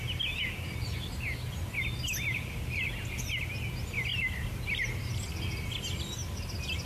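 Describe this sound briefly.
Nature ambience of many small birds chirping with short, quick calls over a low rumbling background.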